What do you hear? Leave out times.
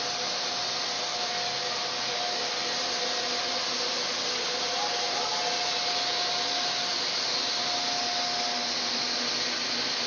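Knitting machines running steadily in a knitting mill: an even, loud whirring hiss with faint steady whines over it.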